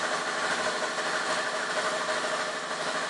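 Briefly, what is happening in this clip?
Industrial plastics-processing machinery running steadily: a constant machine whine over a dense mechanical noise, with occasional sharp clicks.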